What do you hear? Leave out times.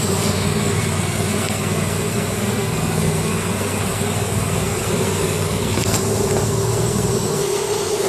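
Dense swarm of honey bees buzzing steadily at close range as they crowd in through a hive entrance, the sound of a swarm moving into its new home.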